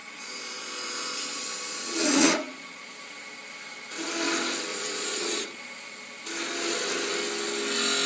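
Hand-held turning tool cutting into a wooden honey dipper spinning on a wood lathe: three separate scraping cuts of one to two seconds each, the first the loudest near its end, over the lathe's faint steady hum.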